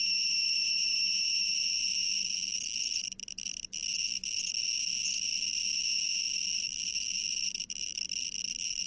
Geiger Tick Erratic
A Geiger counter ticks erratically.
Radiation Detector: Mazur Instruments PRM-9000 (analogue ticking)